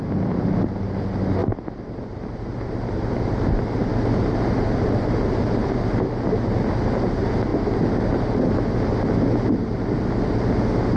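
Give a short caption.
Old optical film soundtrack noise: a steady hiss with a low hum underneath, dipping briefly at a few points where the shot changes.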